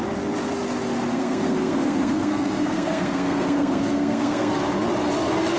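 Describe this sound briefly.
A pack of dirt-track race trucks running laps together, their engines making a loud, continuous drone whose pitch rises and falls gently as they go around the oval.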